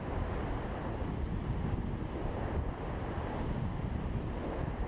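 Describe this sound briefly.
Wind buffeting the microphone of a GoPro worn by a snowboarder, with the hiss of the board sliding and carving through snow.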